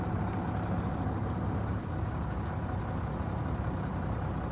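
An engine running steadily at idle, a continuous low rumble with no change in speed.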